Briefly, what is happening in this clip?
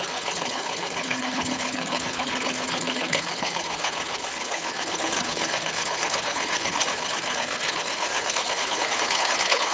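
Toyota 5001 electric sewing machine running at a steady speed, stitching through thick denim seams.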